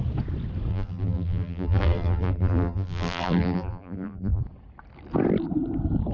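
Sea water splashing and sloshing around an action camera held at the surface by a swimmer, with wind rumbling on the microphone; a loud splash about three seconds in as he dunks himself.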